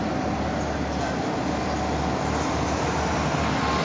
Porto, Francisco de Sá Carneiro Airport (OPO), outside of the departure terminal - morning runway ambience
waiting with other passengers for getting access to the plane. swish of the plane engines, hum of all the different machinery and vehicles operating on the runway. drops of water reverberated of the terminal walls.